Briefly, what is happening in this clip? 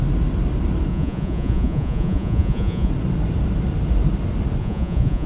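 Steady cabin noise inside a Boeing 737-700 airliner in flight: the constant roar of its CFM56 jet engines and the airflow around the fuselage, with a faint hum that comes and goes.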